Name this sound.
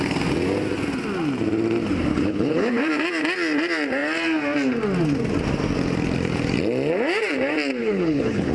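motorcycle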